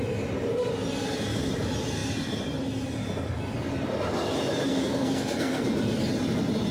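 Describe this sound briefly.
Double-stack intermodal freight cars rolling past close by, with a steady loud rumble and clatter of steel wheels on rail. Squealing tones from the wheels rise and fade through it.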